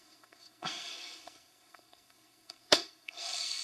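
Handling of a laptop's plastic bottom case: a sharp click about three seconds in, between two short hissing noises.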